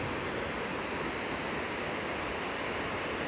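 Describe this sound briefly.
Small waves breaking and washing up a sandy shore, a steady hiss of surf.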